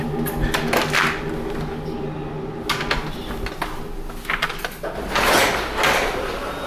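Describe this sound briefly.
Scattered knocks, clunks and rustling from a handheld camera being moved around indoors, over a steady low hum.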